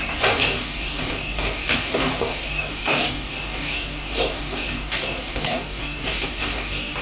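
Perforated metal spatula scraping and tapping against a metal kadai while stirring sautéed onions and spices with gram flour: irregular short scrapes and clicks, a dozen or so.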